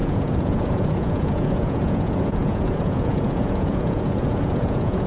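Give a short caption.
Diesel U-boat engine room: the submarine's diesel engines running with a steady, loud drone.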